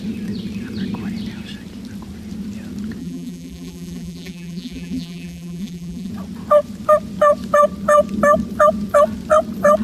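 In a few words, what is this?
turkey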